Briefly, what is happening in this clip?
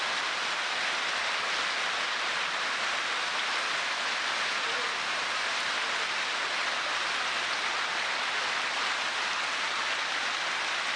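A tank crowded with hybrid magur catfish fingerlings thrashing at the water's surface in a feeding frenzy, making a loud, steady splashing.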